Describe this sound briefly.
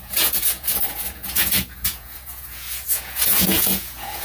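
A small dog's paws and claws scuffling and scratching on a grooming table as it struggles against having its paw held.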